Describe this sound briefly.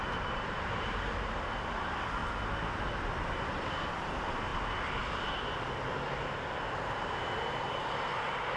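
Boeing 777-200ER's twin jet engines running at taxi power as the airliner taxis past: a steady rushing noise with a thin high whine over it.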